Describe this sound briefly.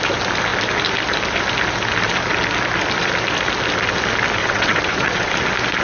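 Vegetable broth boiling in a stainless steel saucepan: a steady bubbling with many small pops and crackles.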